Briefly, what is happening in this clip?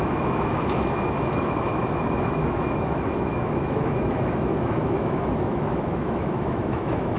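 Metro station escalator running: a steady mechanical rumble with clatter from the moving steps.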